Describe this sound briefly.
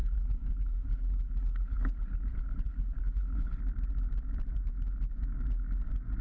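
Steady wind buffeting and rolling rumble on a handlebar-mounted camera as a bike rides over rough track and broken tarmac.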